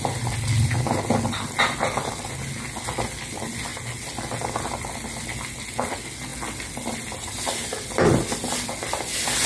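Pot of fish soup at a rolling boil: faint, steady bubbling with small crackles. A single sharp knock comes about eight seconds in.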